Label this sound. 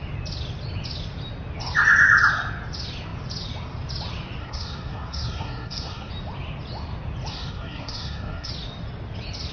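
bird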